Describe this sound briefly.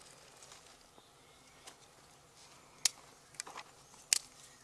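A small fire of wood-shaving tinder catching and crackling, with sharp snaps and hissing stretches, as split kindling is laid on it.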